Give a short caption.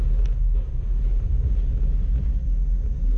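Ride inside a Schindler Waggon Be 4/6 tram running along the track: a steady low rumble of wheels and running gear.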